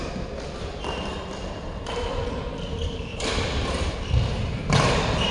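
Badminton play: short shoe squeaks on the court and thuds of footwork, with sharp hits of rackets on the shuttlecock. The loudest hit comes about five seconds in.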